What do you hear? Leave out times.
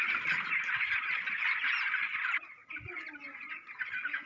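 A large flock of young broiler chickens cheeping together in a dense, continuous high-pitched chorus.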